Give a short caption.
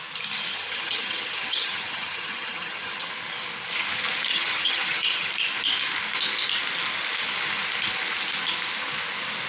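Potato, onion and spinach pakoras deep-frying in hot oil in a steel kadhai.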